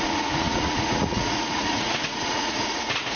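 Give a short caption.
Stone and marble cutting machine running steadily, a continuous mechanical noise with a steady hum, broken by scattered short knocks as the stone slabs are handled on it.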